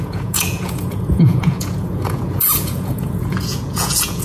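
Close-up eating sounds from a crawfish boil: shells crackling and clicking as they are peeled and sucked, with chewing between. About one and a half seconds in there is a short low hum from the mouth.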